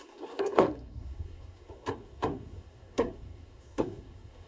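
About six sharp knocks and clacks from aluminum framing pieces being handled and set in place, the loudest about a second in, then roughly one a second, over a low rumble.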